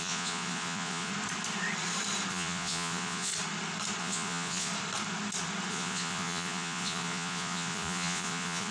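Eating by hand from a steel plate: scattered light clicks and scrapes of fingers and rice against the plate, with wet chewing, over a steady low hum.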